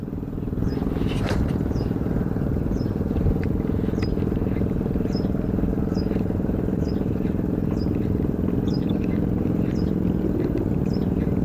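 A steady low engine-like drone, with a short high falling chirp repeating about once a second and a single sharp click about a second in.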